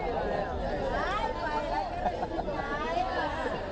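Indistinct chatter of several people talking over one another, no single clear voice standing out.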